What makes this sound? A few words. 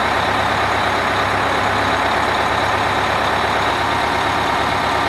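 military vehicle engine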